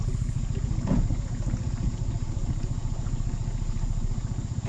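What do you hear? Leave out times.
Mercury outboard motor running steadily at low speed.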